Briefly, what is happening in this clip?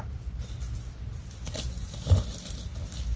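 Chickens clucking in short, scattered calls, over a steady low rumble broken by a few dull thumps.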